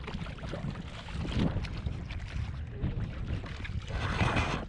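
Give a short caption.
Wind buffeting the action camera's microphone, with water lapping and splashing close to it.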